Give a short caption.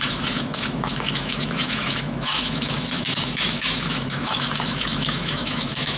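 Metal fork stirring a batter of crispy-frying flour and ice-cold water in a small stainless-steel bowl: irregular light clicks and scrapes of metal on metal. A faint steady low hum lies beneath.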